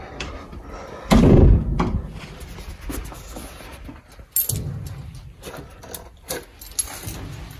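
A bunch of keys jangling in the hand, with one loud thump about one and a half seconds in and a few sharp clicks later on.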